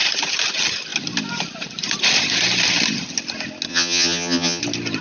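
Leafy bamboo stalks being pulled and handled: dry leaves rustling, with a quick irregular run of small crisp clicks and crackles.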